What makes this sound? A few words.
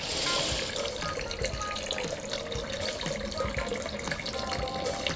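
running water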